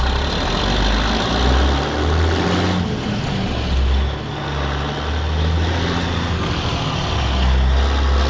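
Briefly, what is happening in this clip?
The 1984 Peterbilt 362 cabover's Caterpillar 3406B diesel engine is running while the truck is driven, heard from inside the cab.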